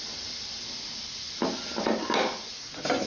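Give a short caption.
A steady hiss with light tool clicks.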